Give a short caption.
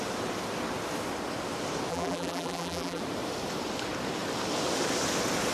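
Surf breaking and rushing, with wind buffeting the microphone.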